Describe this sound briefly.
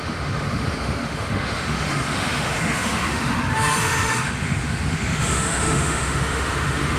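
Road and engine noise heard from inside a moving car on a highway.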